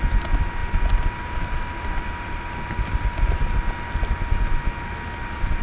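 Typing on a computer keyboard: irregular key clicks as a command is entered, over a faint steady tone.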